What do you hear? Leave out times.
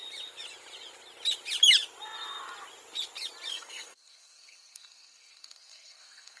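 Rose-ringed parakeets screeching in rapid runs of shrill calls.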